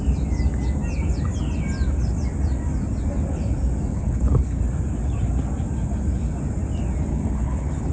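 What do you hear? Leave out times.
Evening outdoor ambience: insects chirp steadily in a high, pulsing chorus.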